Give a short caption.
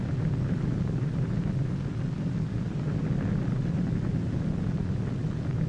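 Roar of an underwater atomic bomb blast.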